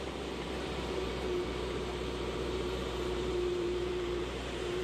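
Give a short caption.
Backhoe loader's diesel engine running under load, with a steady whine from the hydraulics as the digging arm works.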